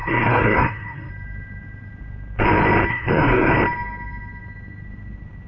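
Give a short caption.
Rotary dial telephone bell ringing in double rings.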